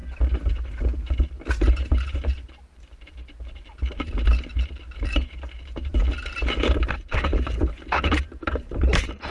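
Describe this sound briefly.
Handling noise on a rifle-mounted action camera: clothing and gear rustling, with irregular clicks and knocks as the rifle is moved around, over a constant low rumble.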